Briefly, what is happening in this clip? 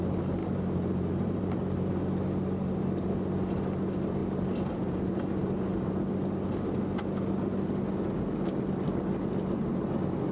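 Vehicle driving at a steady speed on a graded dirt road, heard from inside: a steady low engine drone under tyre and road noise, with a few faint ticks.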